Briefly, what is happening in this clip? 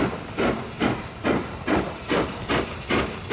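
Steam locomotive working hard as it pulls away with a train.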